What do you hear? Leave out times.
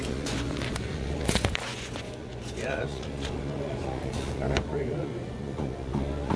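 Restaurant dining-room background: other diners' voices chattering indistinctly over a steady low hum.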